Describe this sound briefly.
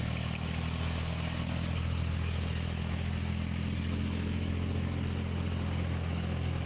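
Engine running steadily, a loud, even low drone with no change in pitch.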